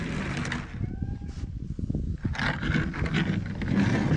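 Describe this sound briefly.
Small die-cast toy car's plastic wheels rolling and scraping as it is pushed by hand across a wooden bench and a plastic tabletop. Two stretches of gritty rolling noise with small clicks.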